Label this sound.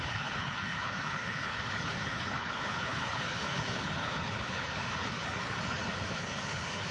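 jet engine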